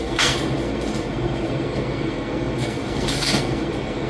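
Kitchen work noises over a steady appliance hum: one sharp clack about half a second in, then two short hisses near the end.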